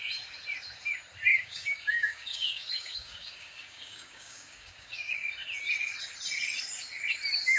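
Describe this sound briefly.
Nature-sound background of many birds chirping in short repeated calls, with high-pitched insect chirring.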